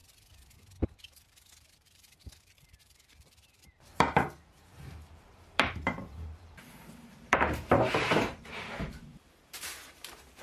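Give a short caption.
A bristle brush rubbing a reddish finish onto a wooden axe handle: soft strokes with small clicks.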